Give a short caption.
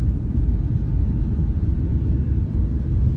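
Jet airliner rolling on the runway, heard from inside the cabin beside the wing: a steady, loud low rumble of the turbofan engines and wheels, with a faint engine whine above it.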